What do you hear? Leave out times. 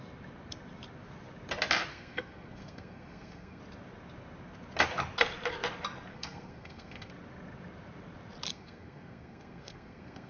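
Fine metal dissecting scissors and forceps snipping and clicking as a crayfish's carapace is cut away: a few short, sharp snips spread out.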